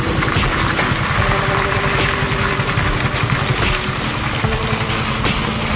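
A motor vehicle running on the move: a steady, heavy low rumble with a few faint tones above it.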